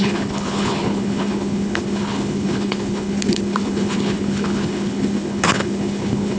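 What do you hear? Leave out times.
Scratchy rustling handling noise with a few sharp clicks, over a steady low hum.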